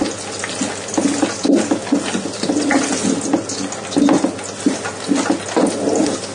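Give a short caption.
Wooden spoon stirring raw long-grain rice frying in hot oil in a pot: a steady sizzling hiss with irregular scrapes and knocks of the spoon through the grains and against the pot.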